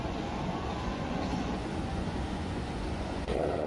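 Steady rumbling noise of a crowded street, with a single loud bang about three and a half seconds in.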